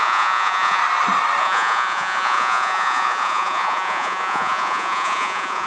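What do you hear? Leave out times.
A large audience cheering and screaming without a break, loud and steady, with high-pitched shrieks standing out above the roar: fans greeting performers coming onto the stage.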